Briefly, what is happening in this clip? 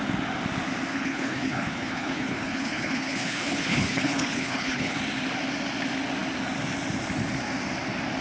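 Tractor engine running steadily, powering a F.lli Merlini M60 manure spreader with two vertical beaters as it spreads manure on a meadow.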